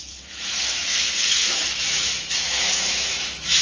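Long steel rebar rods dragged over a stack of bars and a concrete floor, a loud steady scraping hiss. A low steady hum runs underneath.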